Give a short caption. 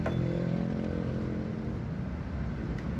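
A motor vehicle engine runs steadily.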